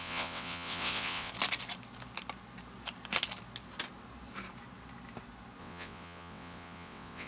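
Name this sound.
plastic bag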